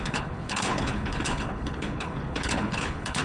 Riverbank State Park - Metal Roll-Down Gate Clanking
A metal roll-down security gate clanking from the wind. Sunny ~75 degrees F. Tascam Portacapture X8, X-Y internal mics, Gutmann windscreen, handheld. Normalized to -23 LUFS using DaVinci Resolve Fairlight.